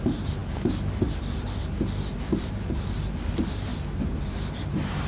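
Chalk writing on a chalkboard: faint, irregular taps and scratches of the strokes, a couple each second.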